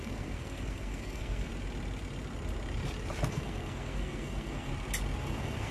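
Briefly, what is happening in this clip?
Steady low background rumble.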